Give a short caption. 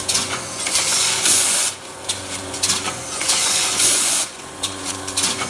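Rotary pouch packing machine with a volumetric cup filler running.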